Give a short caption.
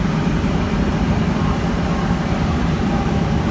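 MTR Kwun Tong Line C-Train running out of the station past the platform screen doors: a steady low rumble.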